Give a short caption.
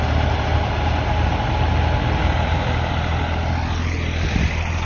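Fiat 480 tractor's three-cylinder diesel engine running steadily as it pushes earth with a front blade.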